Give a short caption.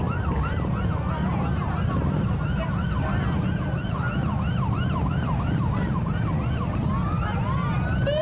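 Several police motorcycle sirens sounding together in a fast rising-and-falling yelp, overlapping and out of step, over the low rumble of the motorcycles' engines.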